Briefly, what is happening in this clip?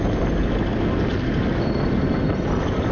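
Steady wind and road noise from riding a Honda Air Blade motor scooter: wind rushing and buffeting over the action camera's microphone, with the engine and tyre noise underneath.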